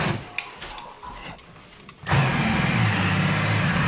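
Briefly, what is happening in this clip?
Cordless drill/driver driving the mounting screws of an in-wall speaker: several short stop-start bursts with a few knocks.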